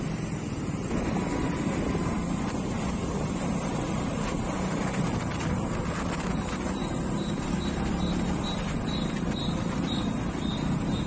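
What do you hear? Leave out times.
Steady running noise of a moving vehicle, with wind buffeting the microphone.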